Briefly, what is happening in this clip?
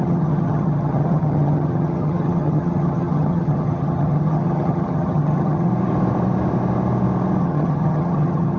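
Piper PA-46 Malibu's single engine and propeller running at a steady, unchanging drone in flight, heard from inside the cockpit.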